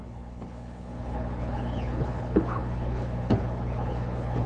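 Hand silkscreen printing: a few light knocks of the hinged wooden screen frame and a squeegee scraping ink across the screen, over a steady low electrical hum.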